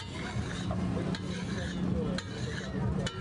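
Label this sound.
spatula on griddle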